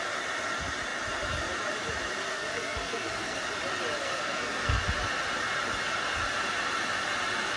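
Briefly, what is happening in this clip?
Handheld hair dryer running steadily, a constant blowing hiss with no change in speed.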